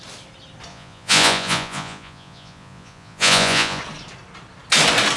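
Overhead garage door and its electric opener, three sudden loud rattling jolts about two seconds apart, each dying away within about half a second, as the door fails to close: a shadow across the safety electric eye keeps it from sensing the door.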